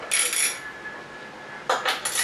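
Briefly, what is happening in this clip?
Irregular metal clicks and clinks from a wrench and bolts on a Bridgeport J-head mill's cast head as the top cover is unbolted.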